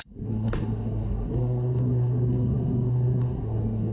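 Car cabin drone while driving: a steady low engine and road hum, a little louder from about one and a half seconds in, after a brief dropout near the start.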